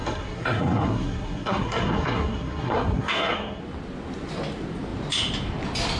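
Irregular knocks and a few ringing metallic clanks as cows walk over slatted concrete and past steel gates and rails in a cattle shed.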